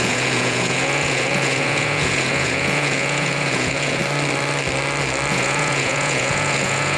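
Countertop blender motor running steadily under load, grinding a thick muhammara of roasted red peppers and peanuts; its whine wavers slightly as the mix churns. The sauce is slow to blend because the nuts must be ground completely.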